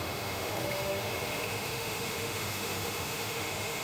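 Hand-held stick blender running steadily in a tall plastic beaker, puréeing fresh tomatoes.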